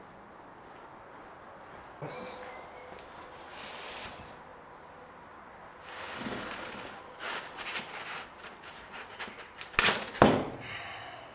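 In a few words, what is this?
arrow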